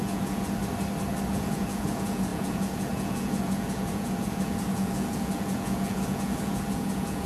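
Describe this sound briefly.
Steady background machine hum and hiss, with a low drone and a faint higher steady tone.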